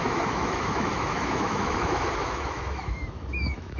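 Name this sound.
stream, dog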